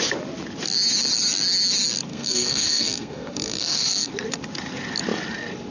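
Fishing reel buzzing in three bursts, the first about half a second in, with a few short clicks around them, as a hooked carp is played on a float rod.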